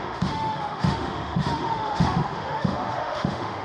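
Basketball being dribbled on a hardwood gym floor: a steady run of bounces, about two a second.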